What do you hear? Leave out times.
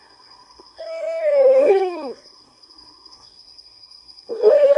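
Owl calls.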